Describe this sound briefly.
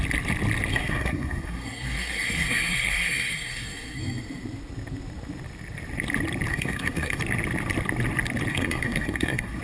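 Scuba diver breathing through a regulator.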